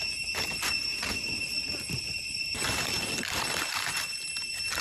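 Dry leaf litter crackling and rustling in short irregular bursts as a mushroom is cut from the forest floor with a knife and lifted out, the loudest crackle about three and a half seconds in. A steady high tone runs underneath.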